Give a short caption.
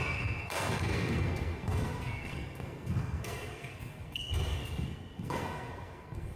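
Badminton rally: sharp cracks of rackets striking the shuttlecock again and again, with shoes squeaking briefly on the court mat and footsteps thudding.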